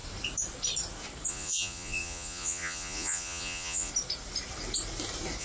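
A flock of European goldfinches giving short, irregular chirping calls while bathing in a shallow water dish, with light splashing of water. The calls come thick and fast near the end.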